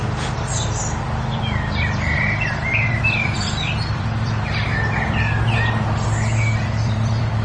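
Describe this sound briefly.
Small wooden model waka hull being sanded by hand.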